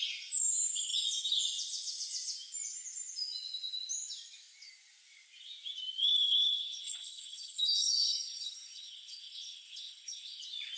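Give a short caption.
Recorded forest birdsong.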